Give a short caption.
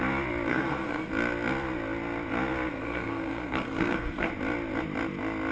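Dirt bike engine idling steadily.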